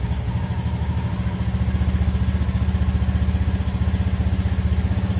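Honda BeAT scooter's small single-cylinder engine, just started, idling steadily with an even, rapid exhaust pulse.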